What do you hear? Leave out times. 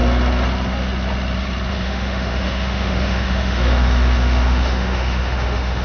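Heavy diesel engine running steadily with a deep hum.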